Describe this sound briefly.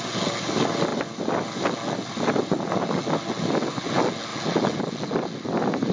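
Sikorsky S-76B twin-turbine helicopter running loud overhead while hovering and lifting a slung load, with a steady low hum under the rotor noise.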